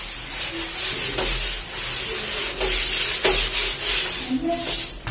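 Whiteboard being wiped clean with an eraser: a series of rubbing strokes across the board's surface.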